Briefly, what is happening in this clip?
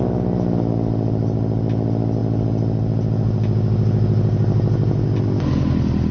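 Subaru WRX's turbocharged flat-four engine, breathing through an aftermarket exhaust, running at a fast idle just after a cold start.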